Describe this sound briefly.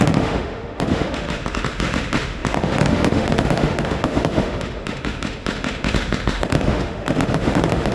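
Aerial fireworks display firing in quick succession.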